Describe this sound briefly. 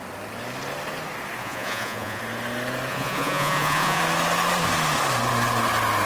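Ford Fiesta Mk6 Zetec S with a Cobra Sport stainless steel cat-back exhaust accelerating toward and past.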